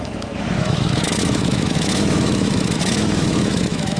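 2022 Harley-Davidson Softail's Milwaukee-Eight V-twin running through a Jekill & Hyde exhaust with short headers and short mufflers, its flaps closed in the quiet mode. The engine is blipped about three times.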